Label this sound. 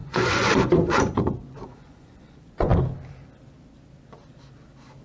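cordless drill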